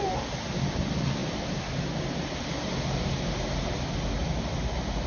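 Storm wind rushing steadily through trees in strong gusts.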